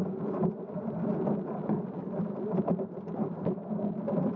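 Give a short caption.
Steady, muffled underwater rumble and hiss picked up by a submerged camera in its housing.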